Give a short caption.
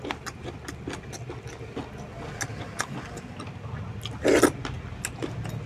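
Close-up eating sounds as rice and chicken-potato curry are eaten by hand from a banana leaf: quick soft mouth clicks and chewing, with fingers working the rice and the steel curry bowl.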